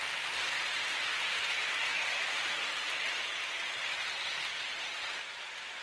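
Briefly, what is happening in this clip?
H0 model passenger coaches rolling on floor-laid model track.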